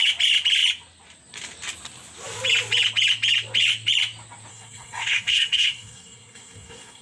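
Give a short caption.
Three quick series of high, rapid chirps, four to six notes in each, from a small animal calling, over a faint low hum.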